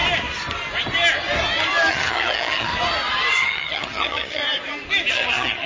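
Boxing crowd and ringside voices shouting over one another, many voices at once and loud throughout.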